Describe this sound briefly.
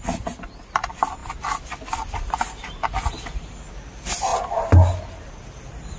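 Volcanic rocks being handled and set down on a stone slab: scattered light knocks, clicks and scrapes.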